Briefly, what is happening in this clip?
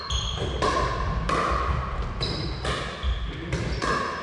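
Pickleball rally.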